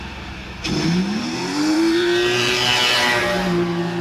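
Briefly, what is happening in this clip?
A BMW car engine runs with a low steady rumble.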